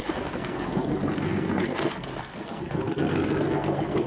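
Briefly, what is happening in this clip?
A boat's motor running, with water sloshing.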